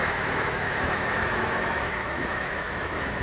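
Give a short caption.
Street traffic at a wet city junction: motor scooters and a city bus moving through, a steady hiss with a low rumble.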